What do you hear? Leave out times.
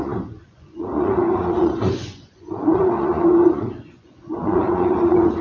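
Samsung front-loading washing machine in its wash cycle.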